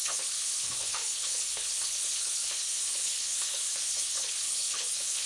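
Basmati rice frying in oil in a pot, a steady sizzle, while a wooden spoon stirs it, giving scattered short scraping clicks against the pot.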